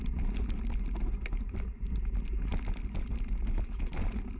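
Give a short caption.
Mountain bike riding fast over a dirt forest trail, heard from a rider-carried action camera: a steady wind-and-tyre rumble with frequent sharp clicks and rattles over bumps.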